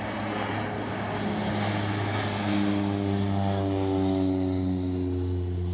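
Single-engine floatplane's propeller engine droning as it flies low past, growing louder with its pitch sliding slightly downward as it passes. The sound cuts off suddenly near the end.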